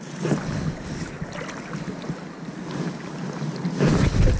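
River water lapping and moving around a wading angler, with wind buffeting the microphone; the wind gets louder about four seconds in.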